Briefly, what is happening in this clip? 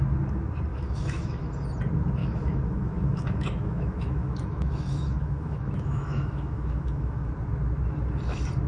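A person chewing and biting into a burger with a thick, dense brioche bun: soft, wet mouth sounds with scattered small clicks over a steady low hum.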